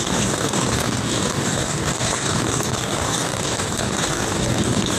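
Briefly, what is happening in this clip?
Hail drumming on a camper's roof and walls: a dense, steady clatter of many small impacts from hailstones the uploader calls golf ball sized.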